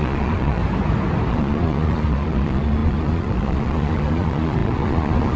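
Steady road traffic noise: cars and a truck passing on a multi-lane road.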